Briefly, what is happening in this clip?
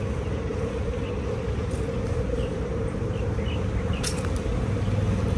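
Outdoor city street ambience.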